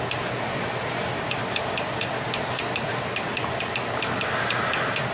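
The small on-off microswitch in a Technics SL-D30 turntable's mechanism, worked by finger on its lever: sharp little clicks, two at first, then a rapid run of about four or five a second from about a second in.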